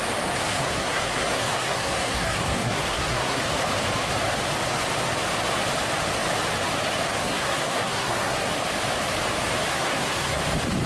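Steady rush of a waterfall and the small cascades below it pouring over rock ledges into a shallow pool.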